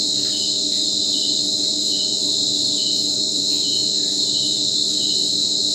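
Night-time chorus of crickets: a steady high-pitched trill, with a chirp repeating a little more than once a second, over a faint steady low hum.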